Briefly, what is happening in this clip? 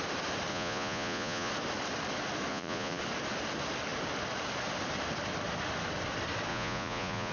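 Wind buffeting the microphone over a steady rush of churned water from a departing car ferry's propeller wash.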